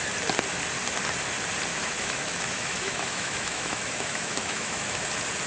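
Steady outdoor background hiss with scattered faint ticks.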